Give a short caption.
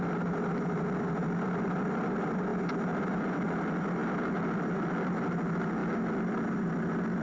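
Steady drone of a car's engine and road noise heard from inside the cabin, even and unchanging throughout, on a muffled, noisy tape recording.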